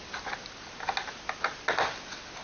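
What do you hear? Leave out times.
Gloved hands fitting Torx screws and small parts into the fuel filter housing of a plastic snowmobile fuel tank: faint scraping and light taps.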